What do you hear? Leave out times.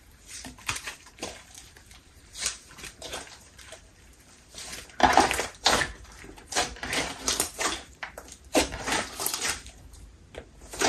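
Slime being mixed: irregular sticky clicks, pops and squelches that come in clusters with short pauses between them.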